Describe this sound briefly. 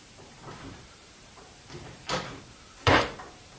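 Hydraulic floor jack being worked under the front of a car body.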